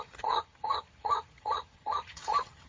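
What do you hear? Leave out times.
White-breasted waterhen (ruak-ruak) calling.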